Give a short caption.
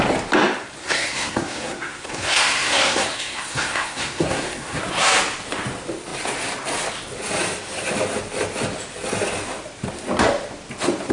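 Microfiber cloth wiping and rubbing across the metal underside of a car hood in irregular strokes.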